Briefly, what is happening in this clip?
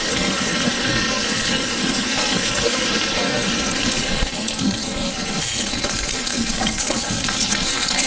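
Bacon strips sizzling and spattering in a frying pan on a Coleman propane camp stove: a dense, steady crackle, with a few sharper clicks.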